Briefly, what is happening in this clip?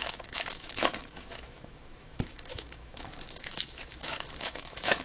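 Trading card pack wrappers crinkling and tearing open in irregular bursts as packs are unwrapped by hand.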